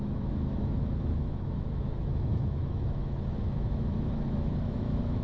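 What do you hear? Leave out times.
In-cabin sound of a 2004 Bentley Arnage T24 Mulliner under way: its twin-turbocharged 6.75-litre V8 runs at a steady cruise as a low drone, under a constant rush of road noise.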